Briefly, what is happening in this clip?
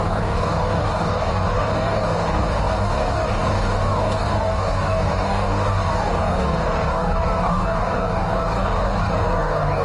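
Quadcopter drone's electric motors and propellers humming steadily, heard close up through the drone's own onboard camera.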